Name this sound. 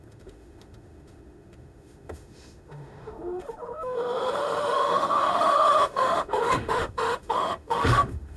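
chicken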